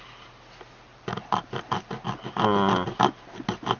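Hobby knife blade scraping and cutting into a soft vinyl figure part, made soft with warm water: a run of short, irregular scratching strokes starting about a second in, with a brief pitched sound partway through.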